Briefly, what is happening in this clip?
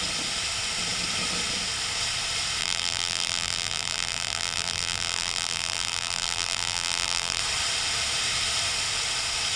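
Inline-four sportbike running at steady road speed, its engine under heavy rushing wind noise, a steady loud hiss.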